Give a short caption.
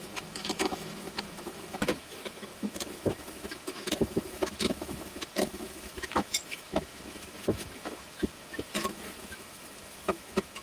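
Irregular light clicks and knocks of 3D-printed plastic brackets and steel shafts being handled and fitted together, with a hex key turning the bracket screws.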